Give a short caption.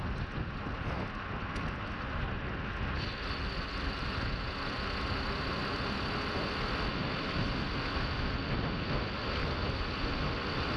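Wind noise buffeting the microphone of a camera mounted on a moving bicycle, mixed with tyre noise on asphalt, a steady rushing that grows slowly louder.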